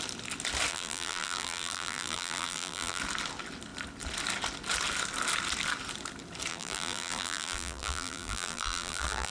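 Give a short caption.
Kitchen handling sounds from marinating raw beef short ribs in stainless steel pans and bowls: two long stretches of noisy rustling and working sounds, broken by a quieter gap, with a few sharp clicks and knocks.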